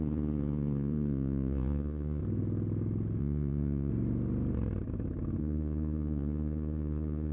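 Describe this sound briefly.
Triumph Scrambler 1200 XC's 1200 cc parallel-twin idling steadily at a standstill.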